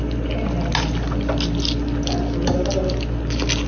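Slurping and chewing a mouthful of thin rice noodles: soft wet mouth sounds with scattered light clicks, the sharpest about a second in.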